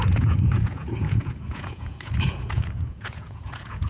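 A pit bull-type dog panting close by as it walks on a leash, with footsteps scuffing on the sidewalk; the first second and a half is loudest, then it settles to lighter, irregular ticks and scuffs.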